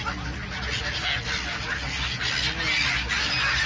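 A flock of brown-headed gulls calling, many short harsh cries overlapping one another over a steady background hubbub.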